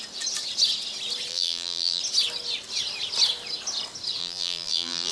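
Small birds chirping: a steady run of short, quick, falling chirps, a few each second.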